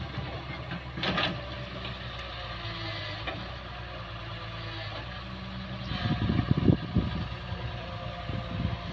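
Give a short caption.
Daewoo Solar 130W wheeled excavator's diesel engine running steadily as it works the bucket, digging earth from a pond bank.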